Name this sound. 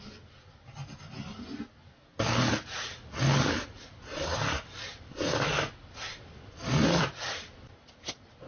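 pen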